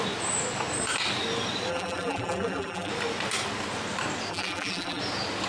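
A screwdriver tightening the screw terminals of an Accenta + alarm remote keypad, giving a few sharp small clicks and ticks as each screw is checked for tightness.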